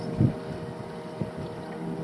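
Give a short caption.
Small sailboat's outboard motor running steadily at low speed, an even drone, with water sloshing against the hull and a few light clicks.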